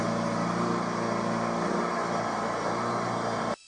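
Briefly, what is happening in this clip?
Emco F1 CNC milling machine cutting a metal block with an end mill.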